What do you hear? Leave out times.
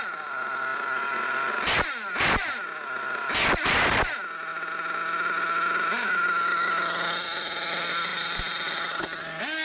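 Novarossi 528 XRS nitro engine in an RC truck idling with a high, buzzing note. It is blipped to high revs in about six short, loud bursts. Later the pitch shifts and glides as the truck drives off.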